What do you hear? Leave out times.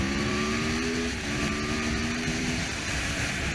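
Yamaha YZF-R1 sportbike's inline-four engine accelerating hard.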